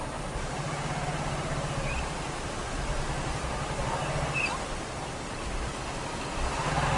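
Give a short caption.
Motorcycle engine running at low revs as the bike rolls slowly over a dirt track, its low hum swelling and easing several times with the throttle.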